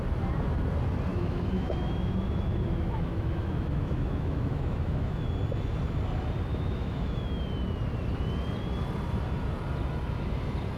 Birds singing, A distant ship whistle